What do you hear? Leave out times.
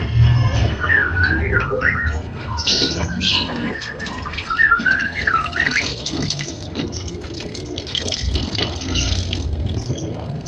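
Lovebirds in breeding aviaries chirping and chattering: repeated short warbling calls mixed with sharp, high chirps.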